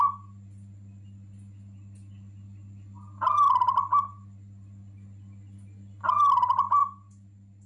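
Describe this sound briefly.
Zebra dove (perkutut) cooing loudly.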